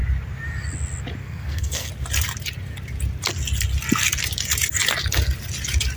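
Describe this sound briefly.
White radish being grated on a metal box grater.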